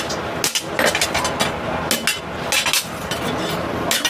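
Hand hammer striking a steel blade blank made from a chainsaw, held in tongs on a steel post anvil. About ten sharp metal-on-metal strikes come at an uneven pace, some in quick pairs.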